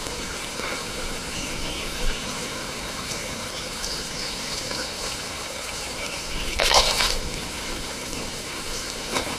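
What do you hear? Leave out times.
Shallow creek water trickling over stones in a wooded ravine, with faint chirps and a few sharp snaps or clicks scattered through it.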